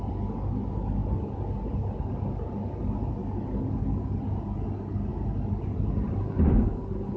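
Steady machinery hum of factory equipment around a fiber laser cutting machine. About six and a half seconds in there is one loud thump, then a short click, and from the thump onward a further steady mid-pitched hum joins.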